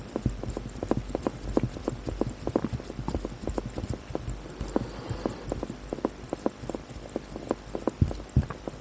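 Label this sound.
watch crown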